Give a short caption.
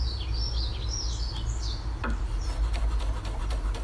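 A large chef's knife slicing garlic on a wooden chopping board, making many light, irregular taps.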